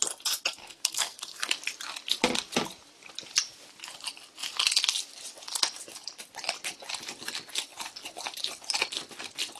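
Chewing and crunching spicy chicken: a steady run of quick crackles and clicks from the mouth, with one heavier crunch about two seconds in.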